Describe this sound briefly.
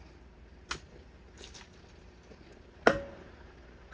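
Scattered clinks and knocks as handfuls of puppy mush are scooped by hand and dropped into a stainless steel puppy feeder bowl, about seven in all, a few with a short metallic ring after them.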